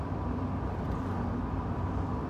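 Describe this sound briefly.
Mazda Miata driving steadily with the top down: constant wind and road noise, with the four-cylinder engine's even drone beneath it.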